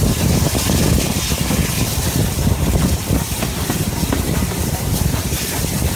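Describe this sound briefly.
BR Standard Class 4 2-6-4T tank engine 80078 under way, heard from the leading carriage.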